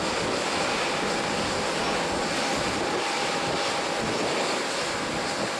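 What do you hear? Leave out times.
Boeing 777-200ER's twin jet engines running at taxi power.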